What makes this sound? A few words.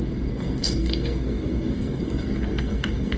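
nail polish bottle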